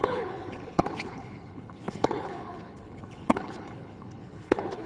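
Tennis rally: a ball struck back and forth by rackets, five sharp hits about a second and a quarter apart, with fainter clicks between them.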